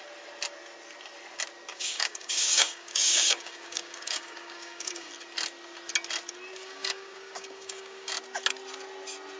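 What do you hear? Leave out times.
Irregular small metallic clicks and clinks of hand work on a truck's front brake rotor and wheel hub.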